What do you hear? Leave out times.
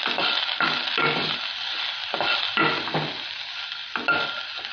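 Chopped shallots sizzling in hot oil in a kadai.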